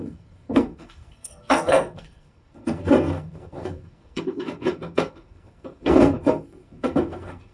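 Hard clear plastic of a small terrarium and its lid being handled and fitted: irregular knocks, clicks and rattles in separate bursts, the loudest about three-quarters of the way through.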